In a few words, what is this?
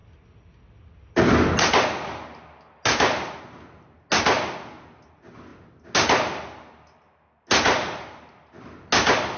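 gunshot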